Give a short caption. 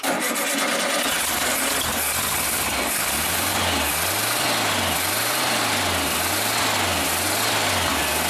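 The air-cooled flat-four of a 1974 VW Super Beetle, freshly rebuilt, makes a short burst and stops.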